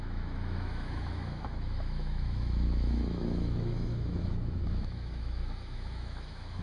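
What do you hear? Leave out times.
Car running close by: a low, steady rumble.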